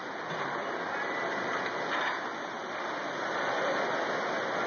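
Steady, even hiss of factory machinery noise in a vehicle-frame welding shop.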